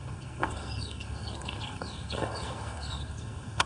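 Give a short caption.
Birds chirping and calling in short repeated notes over a steady low hum.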